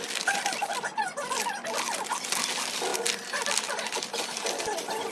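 Clear plastic zipper bag crinkling as a stack of folded cloth handkerchiefs is slid into it and the bag is pressed around them.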